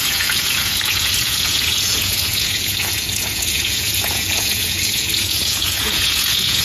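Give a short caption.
Oil sizzling steadily in a frying pan as panko-crumbed and battered dolphin fish pieces fry. Now and then a faint click of metal tongs against the pan.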